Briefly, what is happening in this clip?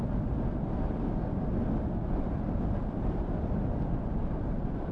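Motorcycle cruising at expressway speed.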